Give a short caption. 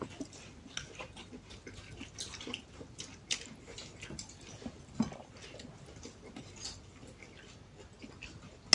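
Close-up soft chewing and small mouth clicks of a person eating an apple beignet, a soft fried pastry.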